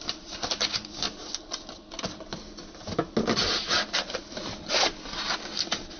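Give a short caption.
Stiff cardboard being handled and folded by hand as a storage box is assembled: irregular taps, scrapes and rubbing of panels sliding and being pressed into place.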